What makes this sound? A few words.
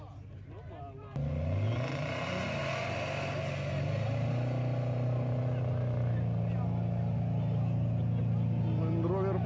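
vehicle engine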